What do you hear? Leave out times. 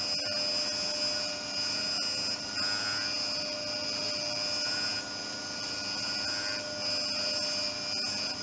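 Wood lathe running with a resin-and-wood bowl spinning while a cloth is held against its inside applying finish, giving a high, steady rubbing sound over the motor's whine.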